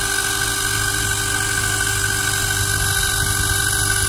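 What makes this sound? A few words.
motor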